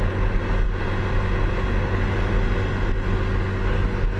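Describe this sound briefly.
Yamaha ATV engine running at a steady cruising pitch at speed on a rough dirt road, with heavy wind rush and occasional knocks from the bumps.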